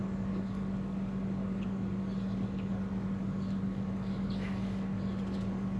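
A steady low hum with about half a dozen faint, short, high chirps scattered through it.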